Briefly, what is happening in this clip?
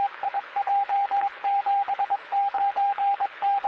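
Police radio channel sending an automatic Morse code identification.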